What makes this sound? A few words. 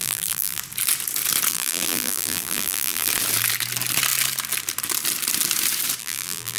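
plastic wrap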